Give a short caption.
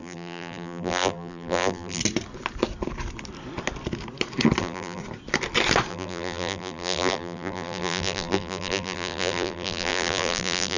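Cardboard trading-card hobby box (Topps Finest) being torn open and handled, with its plastic wrapper crinkling.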